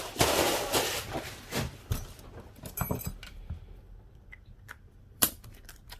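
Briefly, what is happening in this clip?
Small clicks and taps from handling a smartphone and its parts during a screen repair.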